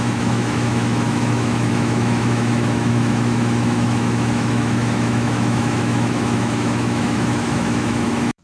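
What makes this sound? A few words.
corn mill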